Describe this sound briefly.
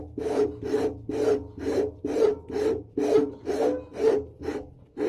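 Lathe cutting tool scraping a firing-ring groove into a cast iron Mack E9 V8 exhaust manifold as the chuck is turned slowly by hand, in the last cuts to final depth.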